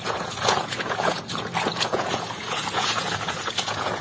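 Thick muddy water sloshing and splashing in a metal basin as a hand swishes and scrubs a plastic toy car through it, in irregular splashes.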